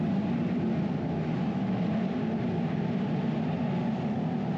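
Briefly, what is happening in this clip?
A field of winged sprint cars racing on a dirt oval, several V8 engines running hard at once, their pitches overlapping and rising and falling as the cars go round the track.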